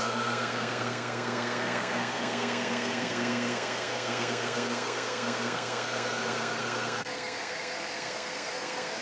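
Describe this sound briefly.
Bosch Premium Electric Duo XXL canister vacuum (BSG81380UC) running on carpet: a steady motor hum and rush of air that starts suddenly.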